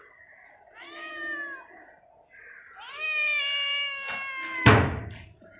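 Cat meowing: a short meow about a second in, then a longer drawn-out meow that ends in a loud thump, and another meow starting near the end.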